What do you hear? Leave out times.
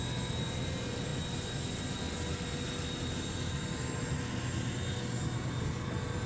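Aircraft jet turbine running.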